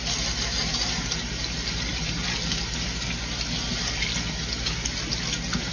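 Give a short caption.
Kitchen faucet running steadily into a stainless steel sink, the stream splashing as leafy greens are rinsed by hand under it.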